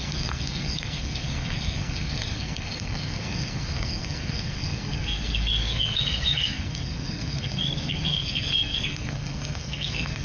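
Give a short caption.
Outdoor nature ambience.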